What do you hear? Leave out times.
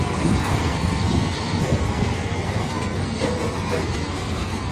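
Covered hopper cars of a freight train rolling past: a steady rumble of steel wheels on rail, with scattered clicks as the wheels cross rail joints.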